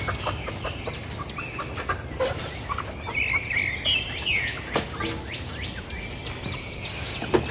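Chickens clucking with many short, high calls, along with a few light knocks and rustling as a plastic water dish is handled in the straw.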